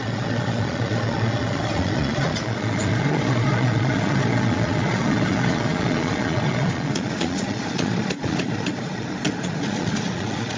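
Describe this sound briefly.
Stick (arc) welding on a steel tractor front blade: a steady hiss with a low hum.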